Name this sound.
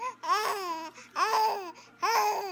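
baby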